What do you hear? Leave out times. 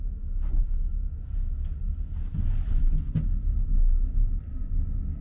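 Gondola cabin riding along its cable: a steady low rumble with a faint steady whine and a few light knocks.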